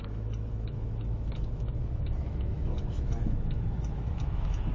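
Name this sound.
turn signal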